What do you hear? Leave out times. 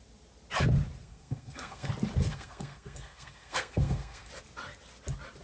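An adult dog and a puppy play-wrestling: panting and short bursts of low dog noises come in quick runs.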